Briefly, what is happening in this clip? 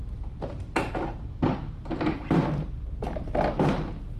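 Knocks and clunks, about seven of them at irregular intervals, as the seat of a Pride Go Chair power wheelchair is lowered onto its seat post and pressed and shifted into place.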